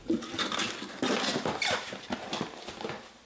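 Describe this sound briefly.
Irregular rustling, clicks and taps of packaging being handled: sealed trading-card packs being pried out of a tightly packed cardboard hobby box.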